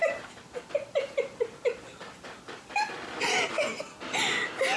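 People giggling: a run of short, squeaky, stifled giggles, then louder bursts of laughter from about three seconds in.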